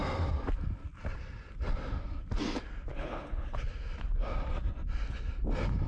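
A runner panting hard in a steady rhythm of breaths while running, with footfalls in between.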